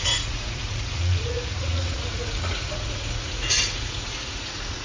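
Spiced mutton curry sizzling and frying in an open karahi while it is stirred with a spatula. Two sharp scrapes or knocks of the spatula against the pan come just after the start and a little before the four-second mark.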